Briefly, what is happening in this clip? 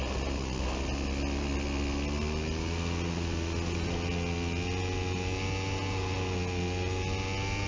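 Biland SA250 four-stroke kart engine at racing revs, its pitch climbing along the straights and dropping off into corners several times, between roughly 8,600 and 11,500 rpm, over a steady low rumble.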